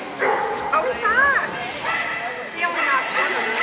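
A dog barking and yipping, with a wavering high yelp just over a second in, over people talking in the background.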